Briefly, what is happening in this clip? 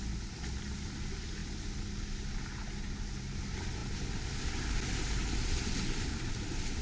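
A 4x4's engine running at low speed as it drives through muddy, water-filled trail ruts, with a steady rush of tyres churning and splashing through mud and water.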